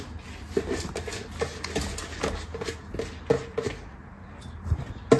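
Bamboo tubes packed with soaked rice and plugged with wooden pegs knocking against each other and the wicker basket as they are handled: a run of light, irregular knocks that pauses briefly, with a couple more near the end.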